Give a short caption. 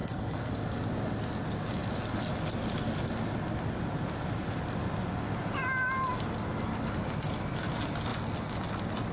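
A cat meowing.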